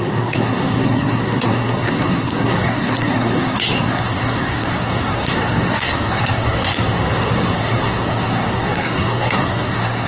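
German Shepherd chewing a raw chicken drumstick, the bone crunching and cracking in irregular bites, the loudest crunch about three and a half seconds in.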